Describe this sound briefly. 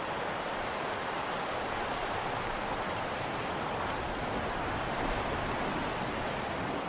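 Steady, even rushing of sea waves and wind by a concrete tetrapod breakwater, with no distinct events.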